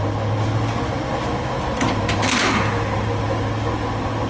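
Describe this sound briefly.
Pneumatic impact wrench run in short bursts as it spins bolts out of a steel motorcycle shipping crate.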